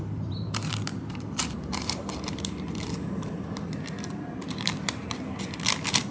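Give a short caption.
Silicone spatula spreading and pressing buttered digestive-biscuit crumbs into a loaf tin lined with baking paper.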